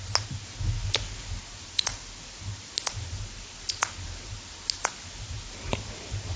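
Close-mic mouth clicks, lip and tongue sounds made right against the microphone: sharp clicks about once a second, several in quick pairs, over a faint low rumble.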